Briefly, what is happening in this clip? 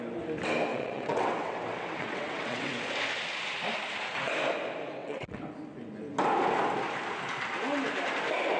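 Indistinct voices echoing in a large sports hall, with a few sharp knocks as curling stocks (Eisstöcke) are thrown and strike other stocks on the lanes.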